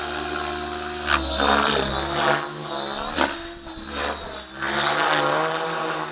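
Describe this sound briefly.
Align T-REX 700E Pro DFC electric RC helicopter flying.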